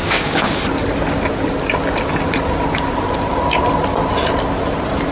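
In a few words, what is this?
clicks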